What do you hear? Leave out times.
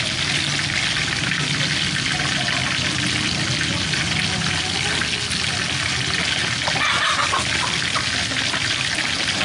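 Breaded chicken wings deep-frying in soybean oil: a steady crackling sizzle of bubbling oil.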